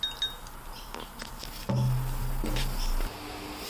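A few light clinks of a metal spoon against a glass mug, one with a faint ring. About halfway through, a sudden low hum comes in, the loudest sound, and cuts off after about a second and a half.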